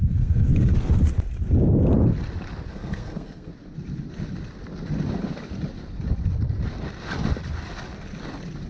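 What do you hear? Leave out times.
Skis sliding and scraping over snow on a downhill run, with wind rushing over the camera microphone.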